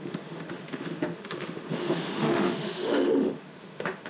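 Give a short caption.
A fabric drone carrying bag is slid out of a cardboard box.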